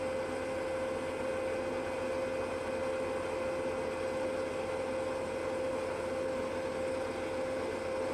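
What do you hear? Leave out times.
Wood lathe running steadily at high speed, a constant motor whine with a hum beneath, spun up to friction-polish oil finish into a small turned wooden bell.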